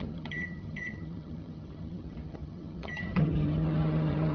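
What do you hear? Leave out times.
Microwave oven: several keypad beeps.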